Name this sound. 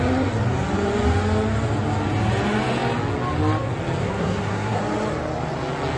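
race car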